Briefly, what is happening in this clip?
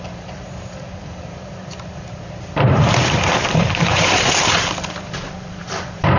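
Heavy weapons fire and explosions in a street battle around tanks. A sharp crack comes first.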